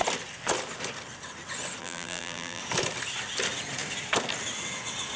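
Radio-controlled monster truck driving on concrete and over wooden ramps, with several sharp knocks as its wheels hit and land on the wood.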